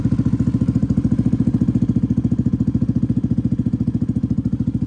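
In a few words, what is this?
scooter exhaust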